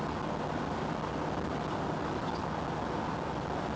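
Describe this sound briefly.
Steady road and engine noise inside a car's cabin at highway speed, with a low hum running through it.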